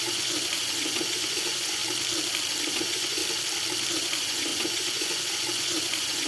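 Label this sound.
water tap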